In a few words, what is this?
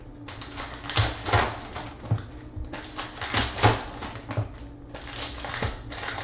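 foil wrapper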